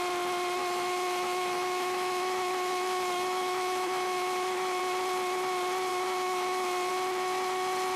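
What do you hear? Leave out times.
Propane-fuelled valveless pulsejet (Lady Anne Boleyn Rev.07) being started: a loud hiss of starting air.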